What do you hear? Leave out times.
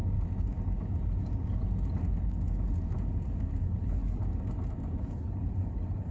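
Airbus A320neo cabin during the takeoff roll: the engines run at takeoff thrust with a steady high tone over a heavy low rumble from the runway.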